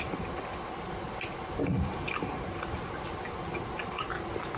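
Wet mouth sounds of a person chewing food close to the microphone: faint scattered clicks and smacks, with one brief low sound about two seconds in.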